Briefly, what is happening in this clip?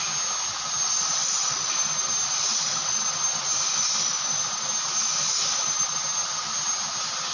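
Water pouring down a small cascade into a drainage ditch, a steady rushing.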